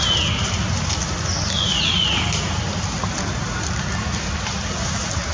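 Young macaque giving three short, high, falling squeals: one about half a second in and two close together around one and a half to two and a half seconds in, over a steady low rumble of wind on the microphone.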